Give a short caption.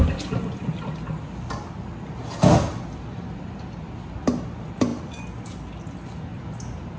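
Water sloshing and splashing as shredded green papaya and carrot are rinsed by hand in a glass bowl of cold water in a stainless steel sink.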